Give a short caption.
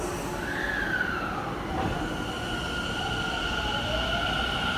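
Tobu 50050 series electric train pulling away from the platform.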